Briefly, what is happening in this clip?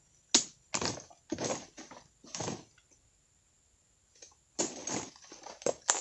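Irregular crunching and rustling of dry palm debris and undergrowth as someone moves about at the foot of an oil palm.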